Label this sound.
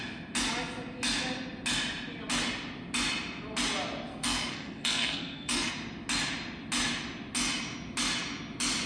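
hammer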